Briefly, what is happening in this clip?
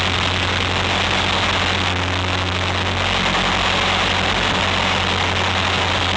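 Align T-Rex 450 RC helicopter in flight: its electric motor, gears and rotor blades running with a loud, steady drone, picked up close by a camera mounted on the helicopter itself.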